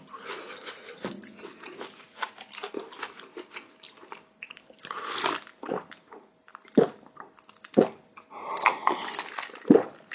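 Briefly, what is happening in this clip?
Eating sounds.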